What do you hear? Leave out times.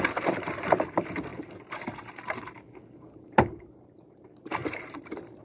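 Small engine of an outrigger fishing boat running, rising and falling with a few sharp knocks in the first part.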